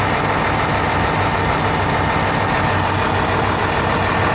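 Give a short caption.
Bucket truck's diesel engine running steadily at idle, powering the Altec AT37G aerial boom's hydraulics as the boom raises and swings, with a steady high whine over it.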